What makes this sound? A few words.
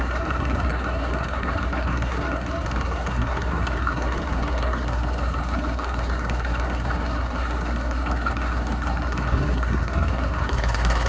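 tractor engine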